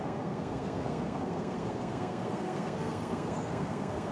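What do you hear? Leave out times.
Vintage electric streetcars rolling past close by on street rails: a steady rumble of wheels and running gear on the track.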